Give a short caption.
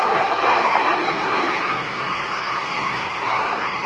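Jet engines of an Airbus A330 airliner taxiing at low power.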